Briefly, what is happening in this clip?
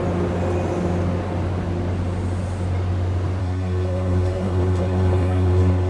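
MBTA commuter rail train arriving.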